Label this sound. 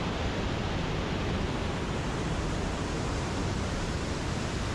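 waterfall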